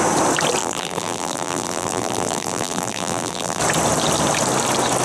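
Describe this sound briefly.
Steady trickle and splash of muddy water as fine slimes slurry is poured from a cup into a homemade upwelling-water slimes concentrator, with a few faint ticks.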